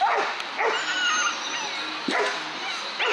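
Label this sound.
dog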